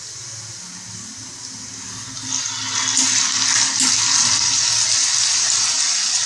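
Grated potato deep-frying in hot oil in a kadai, sizzling steadily. About two and a half seconds in the sizzle grows louder as a slotted spoon stirs through it, with two light clicks of the spoon against the pan.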